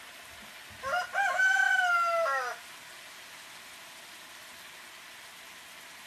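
A rooster crowing once, starting a little under a second in: a short rising note, then one long held note that drops away at the end.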